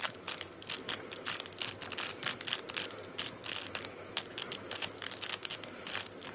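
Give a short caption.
A plastic Bermuda Uranus puzzle cube being twisted rapidly by hand to scramble it: a dense, irregular stream of clicks and clacks as its layers turn and snap into place.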